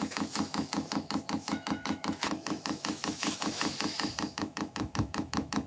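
Vevor diesel heater's fuel dosing pump ticking rapidly and evenly, about six clicks a second, as it is run in priming mode to fill the fuel line with diesel.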